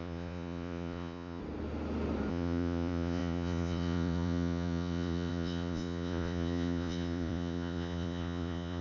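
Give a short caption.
JCB Fastrac 2155 tractor's diesel engine running steadily under load as it pulls a four-furrow plough through the soil.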